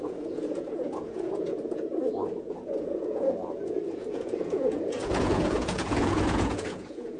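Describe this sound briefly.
Domestic roller pigeons cooing continuously in a small loft, several voices overlapping into a steady murmur. A few short, louder noises break in.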